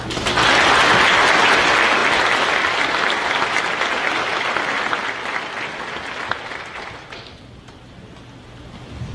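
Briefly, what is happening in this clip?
Audience applauding.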